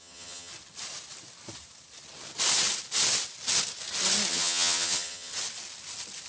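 A thin disposable plastic apron rustling and crinkling as it is pulled on over the head and smoothed down with gloved hands. The loudest sharp crinkles come about two and a half to three and a half seconds in, followed by softer rustling.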